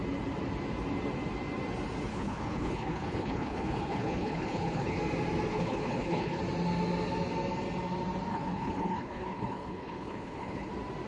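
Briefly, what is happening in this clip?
Taiwan Railways E400-class electric locomotive E414 pulling a passenger train away from the platform, its traction motors giving a whine that rises slowly in pitch as it gathers speed.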